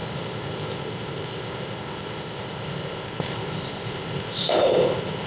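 Curry gravy bubbling softly in an open pan on a low flame, with a steady low hum underneath. A brief knock about four and a half seconds in.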